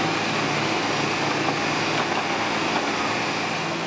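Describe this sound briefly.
Caterpillar crawler excavator's diesel engine running steadily while digging, with a constant high whine over the engine drone.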